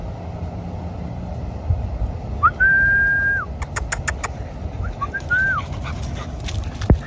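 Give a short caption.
French bulldog puppies whining and whimpering.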